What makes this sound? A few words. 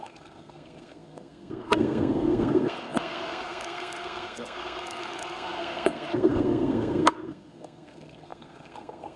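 whisk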